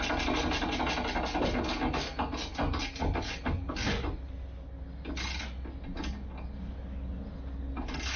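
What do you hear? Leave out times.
Ratchet spanner tightening the nuts and bolts of a side bar bracket, clicking rapidly in two long runs with single clicks and knocks between them.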